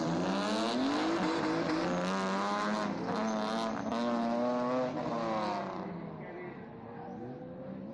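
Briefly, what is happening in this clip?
Drift cars sliding with engines revved hard, the pitch repeatedly surging and dropping as the throttle is worked, over the screech of spinning tyres.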